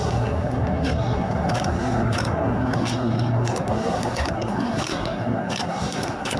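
Spinning reel being cranked in a slow lure retrieve, giving irregular light clicks about every half second. A low steady hum sits under the first half and fades out about three and a half seconds in.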